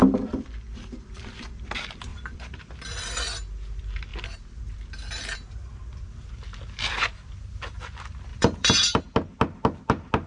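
Hammer striking a steel wedge or flat bar to pry a composite mould panel off a cast concrete planter during demoulding: two heavy knocks near the start, scattered clicks and two short noisy rasps, then a fast run of sharp metal taps, about four a second, from about eight seconds in.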